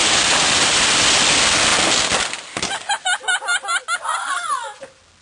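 A 5,000-pack string of firecrackers, still rolled up, going off in one dense, continuous crackle that stops abruptly about two seconds in. People's voices follow.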